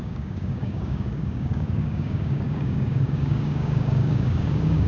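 A small car's engine drawing closer and passing alongside, growing steadily louder over a low road rumble.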